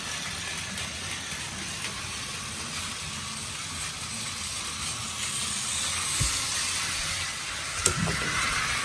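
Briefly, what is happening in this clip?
Several battery-powered Plarail toy trains running on plastic track: a steady whirring hiss of small motors and wheels.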